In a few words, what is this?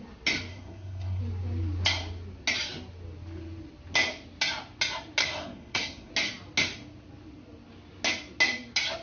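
wok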